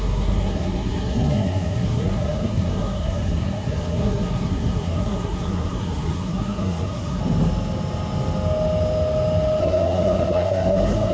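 Running sound of a JR Kyushu 813 series electric train: steady rail-and-wheel rumble under the whine of the traction motors, whose tones drift a little in pitch. A stronger steady whine comes in about eight and a half seconds in.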